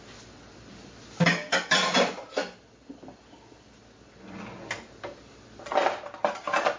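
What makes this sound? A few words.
dishes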